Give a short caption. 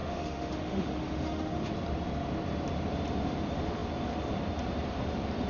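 Steady rumble of a tour coach's engine and tyre noise heard from inside the cabin at cruising speed, with a faint steady whine and a few light clicks or rattles.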